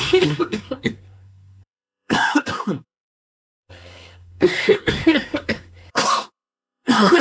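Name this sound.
cough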